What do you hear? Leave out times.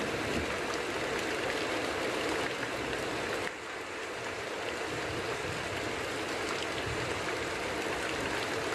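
Heavy rain on a tin roof, with runoff streaming off the roof edge.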